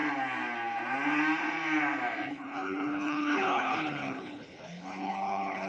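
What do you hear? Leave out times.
Cattle mooing.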